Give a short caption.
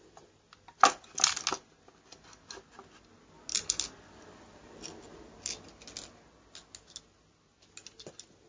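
Scattered clicks and rattles of an airsoft rifle's magazine being handled, as leftover 6mm BBs are worked out of it.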